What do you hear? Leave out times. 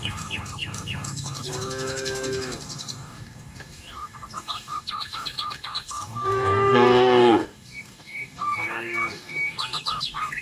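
A herd of zebu-type cattle, cows and calves, mooing again and again as they walk: a run of short calls, broken by several long, loud moos.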